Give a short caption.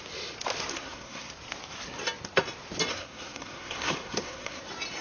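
Irregular scuffs, crunches and knocks as a log is worked with a hand-held log-moving tool on muddy, leaf-covered ground, mixed with footsteps.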